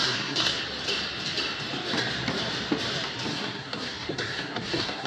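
Newar dhimay barrel drums beaten together with large brass hand cymbals in a festival procession: a loud, dense clatter with cymbal clashes recurring steadily, about every half second.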